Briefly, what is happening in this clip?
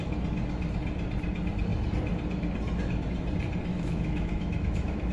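A steady mechanical hum with a few constant tones runs under faint clicks of fingers mixing rice in a bowl.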